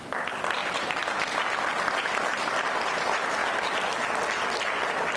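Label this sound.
audience applause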